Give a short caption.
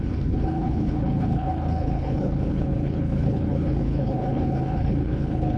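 Go-kart's small engine running steadily under throttle as the kart laps the track, its pitch holding nearly steady with a couple of slight dips.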